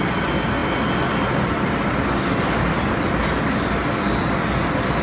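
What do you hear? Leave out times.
A Taiwan Railways EMU600 electric train standing at the platform, its onboard equipment giving a steady hum and rumble.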